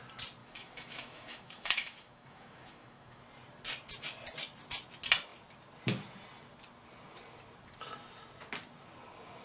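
Kitchen scissors cutting through Atlantic red crab leg shell: runs of sharp crisp clicks and cracks as the blades snip and the shell splits, in two clusters, with one duller knock just after the second.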